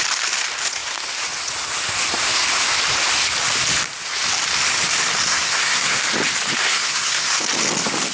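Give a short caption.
Cross-country skis hissing and scraping along groomed tracks in snow, a continuous rushing noise, with wind buffeting the microphone.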